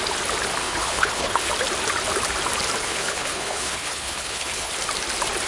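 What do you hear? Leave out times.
Mountain stream rushing and splashing over boulders in small cascades.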